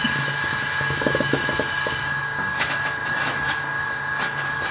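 Hookah water bubbling as smoke is drawn through the hose: a quick run of gurgles about a second in, followed by scattered short puffs of breath as the smoke is blown out. The draw is weak, which the smoker puts down to poor airflow.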